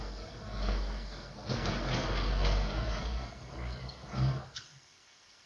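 Handling noise as the camera is moved by hand close up: irregular low rumbling and rustling bumps, which stop about four and a half seconds in.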